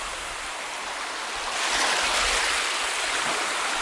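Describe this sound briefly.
Small sea waves washing onto a rocky shore.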